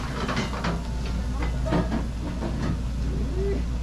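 Food sizzling in a frying pan over a gas burner, a steady hiss, with a spatula scraping and knocking against the pan as it is stirred.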